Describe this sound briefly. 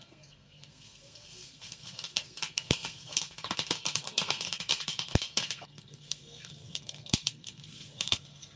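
Batter-coated taro strips frying in hot oil in a karahi.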